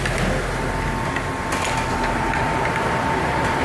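Hands working a Blue Gizmo BG32 infrared thermometer's plastic case: faint, irregular small clicks and taps of fingers and nails on the housing. A faint steady tone sounds behind them.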